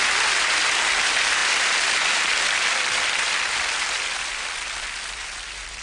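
Studio audience applauding, fading out over the last couple of seconds.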